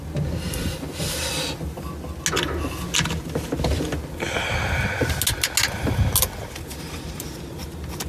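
Small carburetor fuel-pump plates and diaphragm being handled and pressed into place by hand: scattered light clicks and taps of parts seating against each other, with a quick run of sharper clicks about five seconds in.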